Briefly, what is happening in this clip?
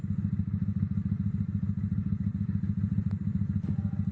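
Motorcycle engine running steadily with a low, fast, even pulsing.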